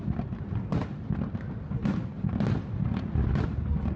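Aerial fireworks display: shells launching and bursting in a rapid run of loud booms, about two a second, with a low rumble between them.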